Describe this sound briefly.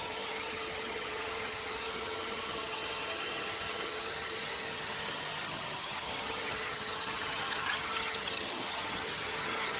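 G-Tech cordless handheld vacuum running with its powered turbine brush, worked back and forth over carpet to pick up dust and fluff. There is a steady high whine over the motor, and the lower hum swells and dips with each stroke.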